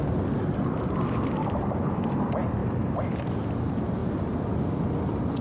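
Steady street noise of city traffic, an even rush with no single vehicle standing out.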